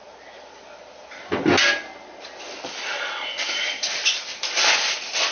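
A single thump a little under two seconds in, then a plastic bag crinkling and rustling as it is handled.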